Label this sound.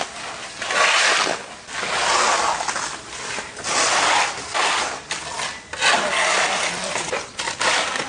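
shovel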